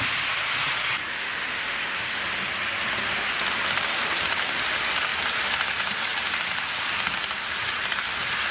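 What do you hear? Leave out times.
HO scale model freight trains rolling along the track.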